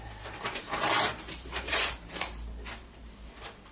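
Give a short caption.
Book pages being ripped out and torn in half by hand.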